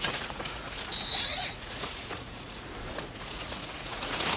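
Leaves and undergrowth rustling with scattered handling clicks as a shot fish is hauled in on the line and dragged up the bank, with a short zip-like sound about a second in.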